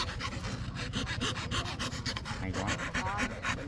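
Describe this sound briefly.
Hand fret saw cutting out script lettering from a thin board of gáo vàng (yellow cheesewood), its fine steel blade rasping through the wood in quick, even strokes.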